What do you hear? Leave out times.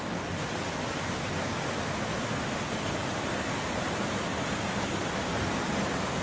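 Shallow stream flowing and splashing over rocks and small cascades: a steady, even rush of water.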